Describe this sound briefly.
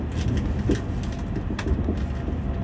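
Train running on rails.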